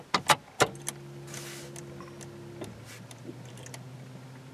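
Ignition key clicking in the lock of a 1985 Camaro with a 305 TPI engine, then the key turned to on and the fuel pump humming for about two seconds as it primes before cranking. A fainter steady hum follows.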